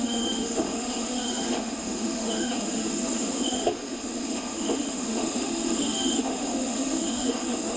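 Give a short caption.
HO-scale North Shore Line Electroliner model train running steadily on its track: a continuous low rolling rumble of motor and wheels, with occasional faint clicks and brief high squeaks.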